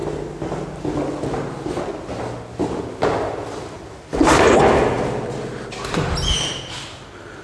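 Footsteps going down a stairwell, then a loud clunk with a ringing echo about halfway through as a metal door is opened, followed by a short high squeak.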